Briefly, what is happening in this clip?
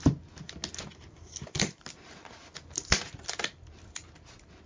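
Tape being torn and peeled off a plastic rearing cup to unseal it: a series of short ripping and crinkling sounds in clusters, with the plastic lid and cup clicking and scraping as they are handled.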